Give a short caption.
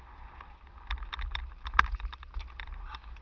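Mountain bike riding fast down a loose gravel and rock trail: continuous wind buffeting on the microphone, tyres crunching over gravel, and many sharp rattles and knocks from the bike and camera mount jolting over bumps.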